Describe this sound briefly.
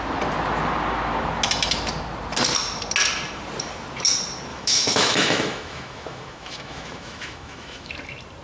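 Oil filter being unscrewed with a crab-type oil-filter wrench.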